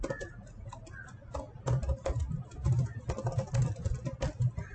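Typing on a computer keyboard: irregular key clicks, light at first and louder from about two seconds in.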